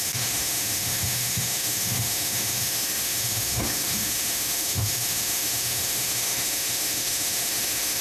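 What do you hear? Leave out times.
Steady hiss, strongest in the high range.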